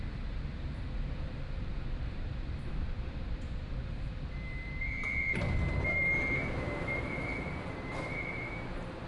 高雄市前金區, Taiwan - Orange Line (KMRT)
Kaohsiung Mass Rapid Transit, from Yanchengpu station to Formosa Boulevard station